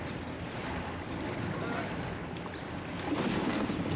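Steady wind and small waves lapping against a fishing kayak. About three seconds in, louder rustling and clicking as the angler handles the rod and cranks a spinning reel.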